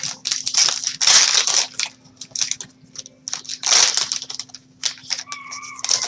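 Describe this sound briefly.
Plastic wrap and foil card-pack wrappers crinkling and tearing in irregular rustles as a trading-card box and its packs are opened.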